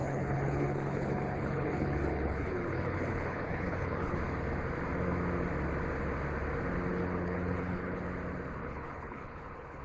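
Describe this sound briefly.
Vehicles driving at motorway speed: a steady low engine drone over tyre and wind noise.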